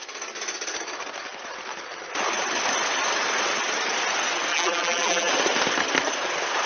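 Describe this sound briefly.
Gauge One live-steam model locomotive and its coaches running on the track: a steady rushing, hissing noise.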